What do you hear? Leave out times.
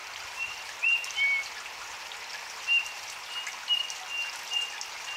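Eurasian bullfinches singing.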